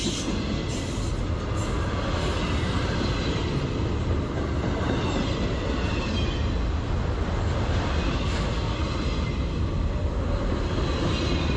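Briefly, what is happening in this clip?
Freight train of autorack cars rolling past close by: a steady heavy rumble of steel wheels on rail.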